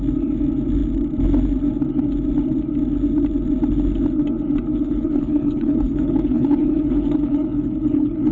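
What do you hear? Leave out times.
Steady, loud wind and road rumble on a camera riding with a mountain bike along a paved lane.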